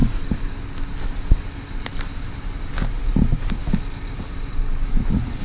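Gusty wind buffeting the microphone as a fluctuating low rumble, with a few soft thumps and rustles scattered through it.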